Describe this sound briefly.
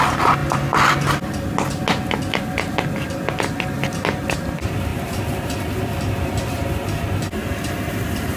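Hard plastic toy horse hooves tapped on the floor by hand to mimic walking.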